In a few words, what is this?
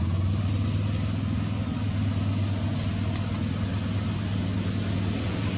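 vehicle engine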